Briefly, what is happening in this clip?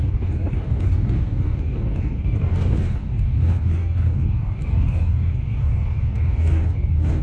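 Wind rushing over an action camera's microphone on a road bike ridden at race speed, a heavy low buffeting rumble.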